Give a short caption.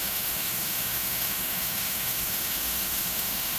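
Mushrooms and plant-based meat crumbles sizzling steadily in hot oil in a frying pan.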